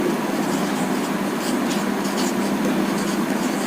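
Marker pen writing on a whiteboard: a run of faint, short scratching strokes as letters are written out.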